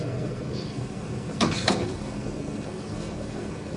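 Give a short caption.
Beef stock boiling in a cooking pot, a steady bubbling with light crackle.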